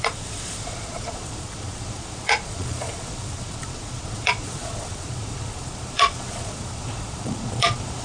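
Six faint, sharp ticks about every two seconds, coming slightly closer together, over quiet room tone.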